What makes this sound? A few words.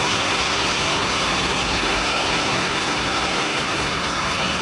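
motorcycle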